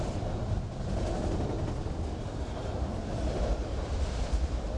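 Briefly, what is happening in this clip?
Autorack freight cars rolling past close by: a steady rumble of steel wheels on rail with repeated clicks and rattles.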